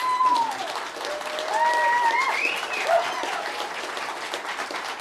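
A crowd of guests applauding and cheering after the kiss, with a few whoops rising and falling over dense clapping in the first few seconds.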